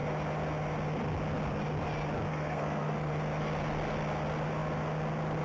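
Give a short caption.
1972 Ski-Doo TNT 440 snowmobile's two-stroke engine running steadily under way, heard from the rider's seat.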